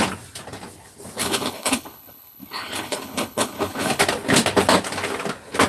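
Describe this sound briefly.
A woman's stifled, breathy laughter coming in short bursts, soft and cooing rather than spoken.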